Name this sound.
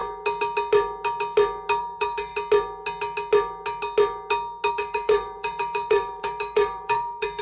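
cowbell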